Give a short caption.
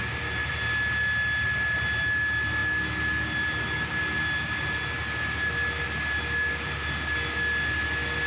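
Pumps of a 1000 LPH automatic reverse-osmosis water plant running steadily after being switched back on by the treated-water tank's float switch, with a constant high-pitched whine over the motor hum.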